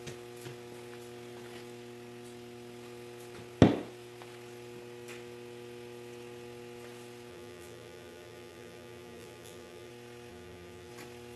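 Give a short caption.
Steady electrical hum, with a few sharp knocks of a wooden block and small objects being set down on an MDF-topped workbench.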